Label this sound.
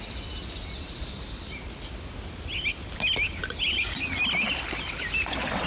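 water splashing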